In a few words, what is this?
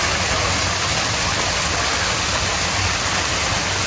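fountain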